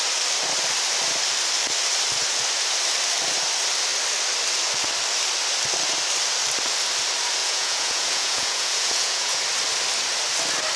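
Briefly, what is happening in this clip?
Steady outdoor background hiss with no voices, strongest in the high range, with a few faint ticks scattered through it.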